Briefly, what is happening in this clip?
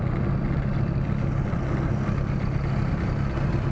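Steady engine drone with road and wind noise from a vehicle moving through heavy highway traffic, with a few brief higher tones from the surrounding traffic.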